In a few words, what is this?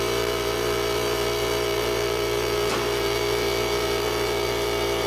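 air compressor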